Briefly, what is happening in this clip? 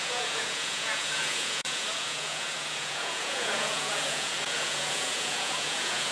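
LNER Class A4 Pacific steam locomotive 60019 'Bittern' standing at rest, its steam hissing steadily, with a low steady hum beneath.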